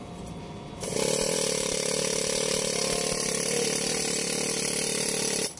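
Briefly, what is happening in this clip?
Pneumatic jet chisel (needle scaler) test-run freely in the air after reassembly to check that it works.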